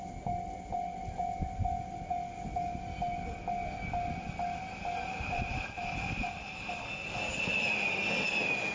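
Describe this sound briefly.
Japanese level-crossing alarm dinging over and over at a steady pace.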